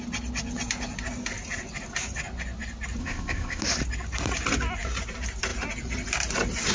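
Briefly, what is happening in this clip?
Nursing mother dog panting rapidly and steadily through her open mouth.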